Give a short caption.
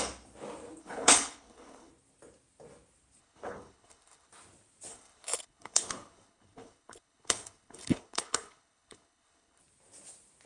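Knocks and clicks of hands moving a wooden workpiece, tools and the camera around on a wooden workbench.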